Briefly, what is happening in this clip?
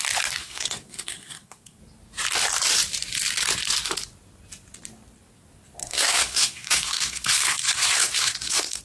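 Small sealed plastic sachets of round diamond painting drills being handled close up: the plastic crinkling under the fingers, in four bouts with short pauses between.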